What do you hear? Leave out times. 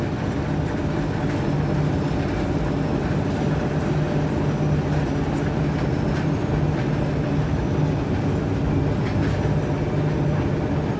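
O&K bucket-wheel excavator's machinery running: a steady low mechanical hum with faint high metallic squeals now and then.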